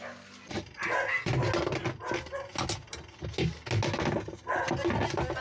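A dog barking repeatedly in loud, irregular bursts, starting about half a second in.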